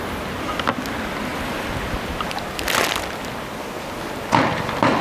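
Fireworks going off: a sharp bang about half a second in, a short hiss a little past the middle, and two bangs about half a second apart near the end, over a steady low background noise.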